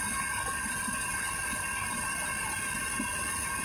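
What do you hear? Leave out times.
Helicopter cabin noise in flight: a loud, steady low rumble from the rotor and engine, with several steady high-pitched whines laid over it.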